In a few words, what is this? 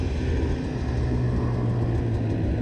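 snowmobile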